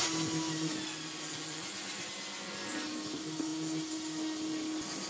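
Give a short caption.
Angle grinder with a sanding drum running against old railway-sleeper hardwood: a steady motor whine with the hissing rasp of abrasive on wood.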